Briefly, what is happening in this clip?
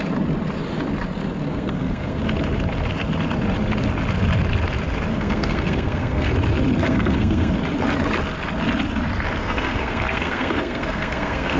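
Bicycle riding over a dirt trail: tyre and wind noise with scattered clicks and knocks from bumps.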